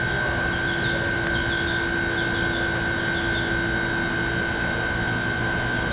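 Steady hum with a constant high-pitched tone over a hiss, with faint short high chirps now and then.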